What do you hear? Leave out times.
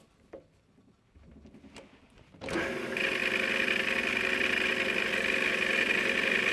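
Mini lathe running at a steady speed with an even motor-and-gear whine, turning a small M4 hex screw held in a collet chuck.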